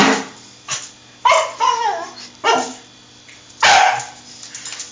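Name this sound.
dog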